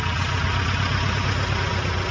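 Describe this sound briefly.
A light aircraft's piston engine running steadily.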